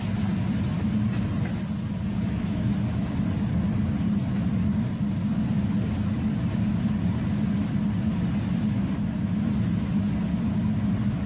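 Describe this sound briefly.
Steady roar of a commercial wok stove's burner and blower fan under a large wok of bubbling sauce, a loud, even drone that holds throughout.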